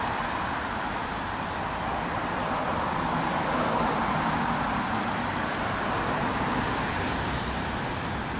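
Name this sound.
road traffic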